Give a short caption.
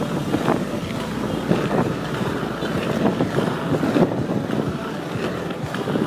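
Wind buffeting the microphone over the steady rumble of inline skate wheels rolling on asphalt.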